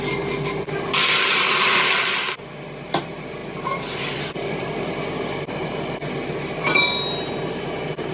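Liquid hitting a hot carbon steel wok gives a loud hiss for about a second and a half, then dies back to a low hiss over the gas burner's steady rush. A single metal clank with a brief ring comes near the end.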